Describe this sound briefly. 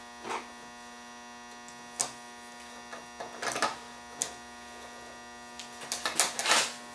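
Scattered clicks and taps of a Teac A3340 reel-to-reel's reel table being fitted back onto its spindle and its screw tightened with a screwdriver.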